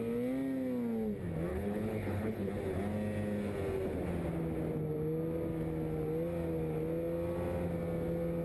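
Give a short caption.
Ski-Doo snowmobile's 800R E-TEC two-stroke twin running hard through deep snow.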